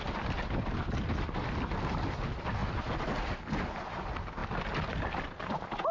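Mountain bike riding fast down a steep, rough trail: a steady low rumble of tyres and the bike rattling over rocks and roots, with wind buffeting the microphone. It eases off just before the end.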